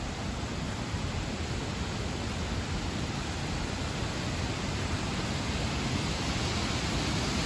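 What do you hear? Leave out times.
Waterfall rushing.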